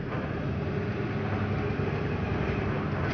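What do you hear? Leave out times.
Inside a VDL Citea 12 m city bus under way.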